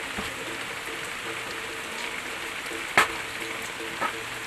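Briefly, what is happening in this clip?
Steady rain falling on leaves and ground, an even hiss.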